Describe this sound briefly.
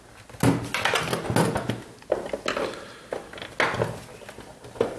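Irregular clicks, knocks and scrapes of a plastic hedge-trimmer housing being handled and worked apart by hand with a screwdriver.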